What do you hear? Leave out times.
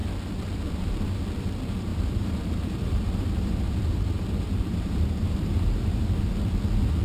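Steady noise inside a car driving through heavy rain: a deep, loud rumble of road and engine with the hiss of rain on the glass and body.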